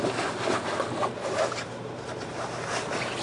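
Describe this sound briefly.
Clothing rustling as a just-unzipped jacket is taken off, with a few soft handling noises.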